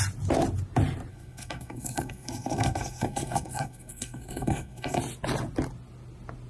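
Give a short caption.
Washi tape being pulled from the roll and torn.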